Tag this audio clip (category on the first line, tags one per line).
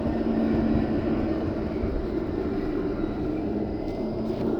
Sound effects > Vehicles
tramway
transportation
vehicle